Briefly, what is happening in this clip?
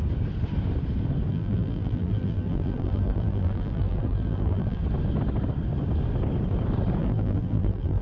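Motorcycle tricycle taxi riding steadily, its small motorcycle engine running under dense wind and road noise on the microphone.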